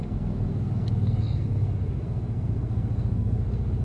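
Steady low rumble of a 2019 Ford F-150's 3.5-litre EcoBoost twin-turbo V6, heard from inside the cab as the truck creeps forward at low speed.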